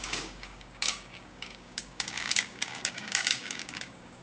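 Segmented plastic coolant hoses being bent and snapped into position by hand, an irregular run of sharp clicks and crackles.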